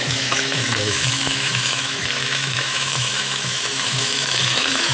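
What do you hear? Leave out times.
Chunks of beef sizzling steadily as they brown in butter and olive oil in a hot heavy pot.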